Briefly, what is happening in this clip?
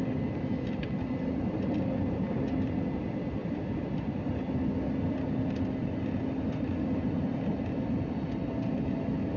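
Jet airliner cabin noise in flight: a steady drone of turbofan engines and airflow heard from inside the cabin, a low rumble with a steady hum running through it.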